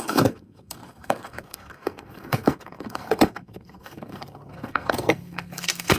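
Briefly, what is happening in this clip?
A dog tearing at a cardboard shipping box with its teeth: repeated short, irregular rips and crinkles of cardboard and paper.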